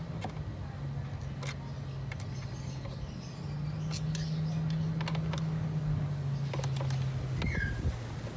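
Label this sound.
pliers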